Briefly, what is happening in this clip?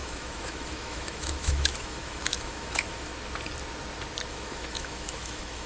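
Close-miked eating sounds: scattered small clicks and taps of a fork against a plastic lunch tray.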